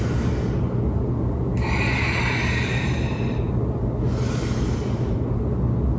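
A woman breathing slowly and audibly into a close microphone: two long breaths about two seconds apart, with a third beginning near the end, over a low steady hum. This is deliberate, paced yoga breathing.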